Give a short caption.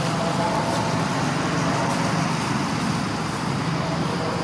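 Steady outdoor background noise, with faint short pitched calls now and then.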